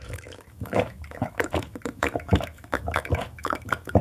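Close-miked wet eating sounds of seaweed-and-oyster noodle soup (maesaengi gul kalguksu): a dense run of quick, sticky clicks and squelches.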